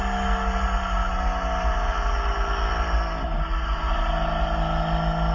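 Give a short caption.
2018 BMW M2's turbocharged straight-six running through its M Performance exhaust and aftermarket downpipes, heard right at the tailpipes while driving. The engine note steps and glides in pitch through gear changes.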